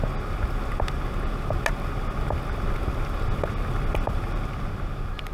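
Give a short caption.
Small aluminium boat running at speed under outboard power: a steady low engine rumble with wind noise, and a few sharp knocks through the hull.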